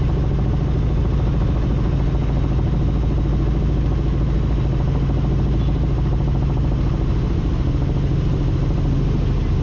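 Helicopter running steadily: a loud, even drone of engine and rotor with a strong low hum.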